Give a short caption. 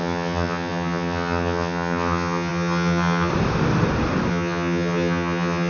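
Ocean surf.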